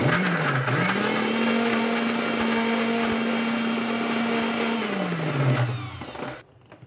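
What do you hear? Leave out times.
Electric mixer grinder (mixie) starting up and grinding beetroot, ginger, mint, cardamom and sugar in lemon juice, with no water added yet.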